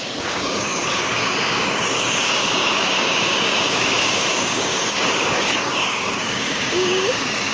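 Powerful blow dryer running steadily on a freshly bathed pug's wet coat: a constant rush of air with a high whine.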